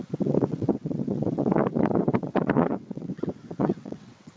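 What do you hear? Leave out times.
A flock of birds calling loudly and repeatedly.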